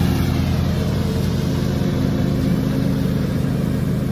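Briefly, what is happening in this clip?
Cub Cadet XT2 riding mower's 726 cc Kawasaki V-twin engine running steadily while mowing.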